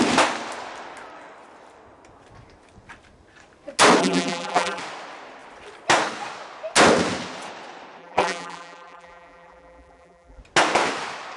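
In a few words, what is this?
rifle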